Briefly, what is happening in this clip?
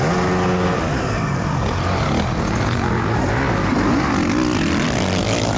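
Motocross bike engine heard from on board while riding a dirt track, revving up in repeated climbing runs through the gears and dropping back off the throttle.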